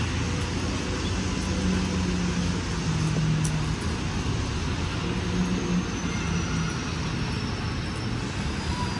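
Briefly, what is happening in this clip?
Steady low engine rumble in urban street ambience, with pitch that shifts a little.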